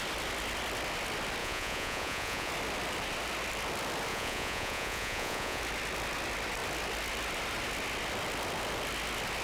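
Helicopter hovering with its cabin door open: a loud, steady wash of rotor and engine noise heard from inside the cabin.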